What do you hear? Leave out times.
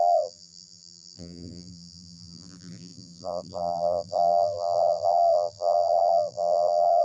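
Spotted dove cooing.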